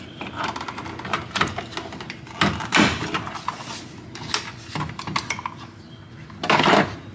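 Scattered light clicks and knocks of hard plastic interior trim and connectors being handled around a pickup's steering column. There are two louder short scraping rustles, about two and a half seconds in and again near the end.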